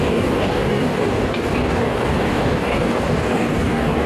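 Subway train rumbling through an underground station: a loud, steady rumble with a faint hum and a few short clicks.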